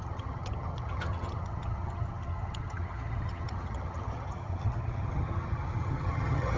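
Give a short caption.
Street cat eating wet food from a glass bowl, close to the microphone: chewing and lapping with many small clicks of teeth against food and bowl. Under it a loud low rumble swells and fades several times.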